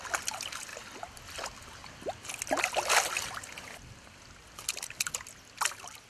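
Shallow river water sloshing and splashing around a hand held under the surface, releasing a fish, with small irregular splashes and a louder one about two and a half seconds in.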